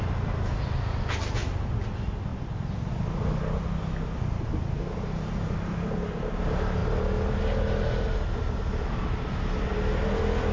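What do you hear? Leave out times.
Vespa scooter engine running on the road, its pitch rising and falling again and again with the throttle, over a steady rush of road and traffic noise.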